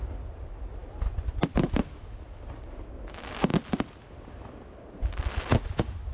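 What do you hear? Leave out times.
Fireworks display: aerial shells bursting in a rapid, irregular run of sharp bangs, with stretches of hissing crackle between them.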